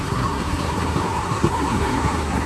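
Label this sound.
RC truck motor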